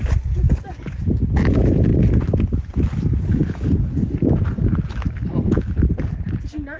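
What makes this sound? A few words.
footsteps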